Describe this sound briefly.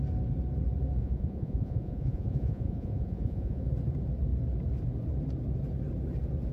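Cabin noise of an Embraer 195 airliner rolling out after landing: a loud, steady low rumble from the wheels on the runway, with a thin engine whine falling slowly in pitch as the engines spool down.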